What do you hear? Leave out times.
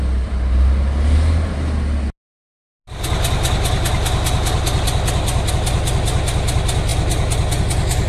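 Caterpillar crawler bulldozer's diesel engine running with a deep, uneven low sound as it works in mud.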